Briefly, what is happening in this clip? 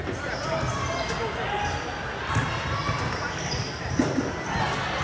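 A basketball being dribbled on a hardwood gym floor, with repeated short bounces, sneaker squeaks and players' and spectators' voices echoing in a large gym.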